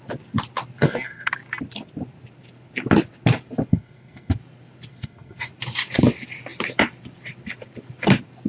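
Kittens moving and playing: scattered light taps, knocks and rustles, a few of them louder, with a brief rustle about five and a half seconds in.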